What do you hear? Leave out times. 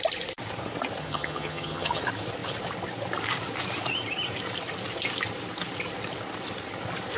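Shallow stream trickling over rocks, with a few short splashes from feet wading through the water.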